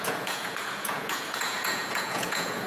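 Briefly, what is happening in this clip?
Air hockey puck and mallets clacking.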